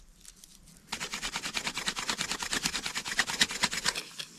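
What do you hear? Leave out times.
A wooden stick grinding and scraping in dry soil and leaf litter.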